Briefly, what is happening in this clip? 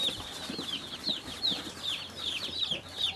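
A boxful of day-old Meat King broiler chicks peeping without pause.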